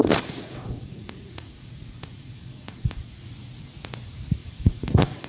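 Stainless-steel serving spoon knocking against a stainless-steel bowl while serving halwa: a sharp clink right at the start and another near the end, with a few faint taps between, over a low hum.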